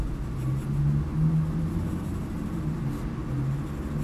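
Coloured pencil scratching on kraft-paper card in short strokes, pressed fairly hard, with a low thump about a third of half a second in.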